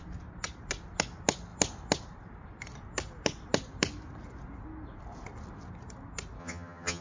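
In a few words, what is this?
hammer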